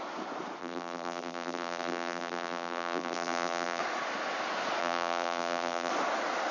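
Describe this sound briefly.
Ocean surf washing up on a beach: a steady rush of breaking waves that swells and eases.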